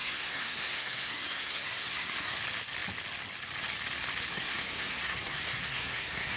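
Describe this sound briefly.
Whole chickens deep-frying in a wide steel wok of hot oil: a steady sizzling and bubbling hiss.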